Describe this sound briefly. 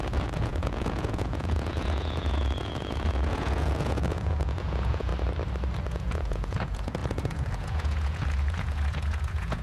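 Aerial fireworks shells bursting with repeated deep booms.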